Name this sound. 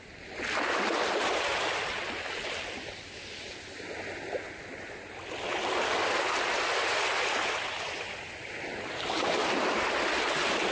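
sea waves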